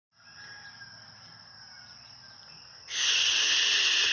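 Steady high insect trill over a low background hum. About three seconds in comes a loud, long 'shh' shush close to the microphone, lasting just over a second and cutting off sharply.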